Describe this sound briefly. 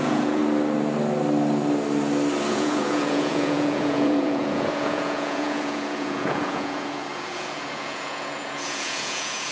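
CrossCountry Class 170 Turbostar diesel multiple unit running past at close range.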